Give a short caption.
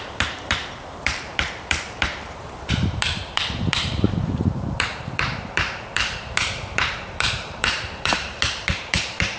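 Wooden stakes being pounded into the ground with an axe.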